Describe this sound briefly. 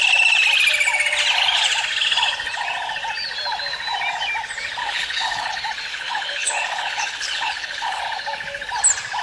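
A chorus of birds chirping and whistling.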